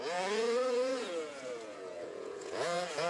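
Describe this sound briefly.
HPI Baja 5T RC car's 26 cc two-stroke petrol engine with a Jet-Pro tuned exhaust pipe, revving up and down again and again under throttle.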